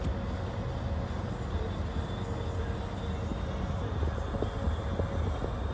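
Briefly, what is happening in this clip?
Car driving on a snow-covered road, heard from inside the cabin: a steady low rumble of tyres and engine.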